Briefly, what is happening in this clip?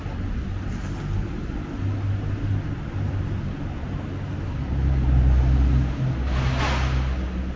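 Street traffic.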